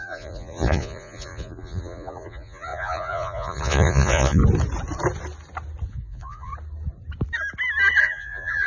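A rooster crowing with long held calls, at the start and again from about seven seconds in, amid hen clucking. A sharp knock comes about half a second in, and a burst of rustling around four seconds in.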